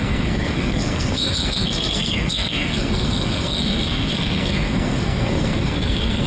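A small songbird sings once, about a second in: a rapid run of thin, high notes ending in a few falling notes, faint over a low steady background rumble.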